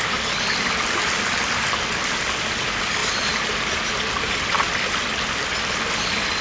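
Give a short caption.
Shallow spring-fed stream water flowing and trickling over stones and the rim of a stone spring basin, a steady rush.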